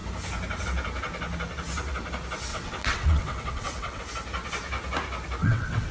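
Golden retriever panting quickly and steadily. A light click sounds about halfway through and another near the end.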